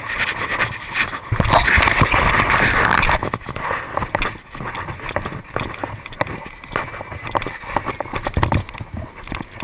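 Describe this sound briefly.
Wind buffeting a camera mounted on a surf fishing rod.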